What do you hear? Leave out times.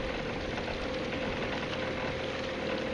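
A small boat's motor running steadily under way, over water and wind noise.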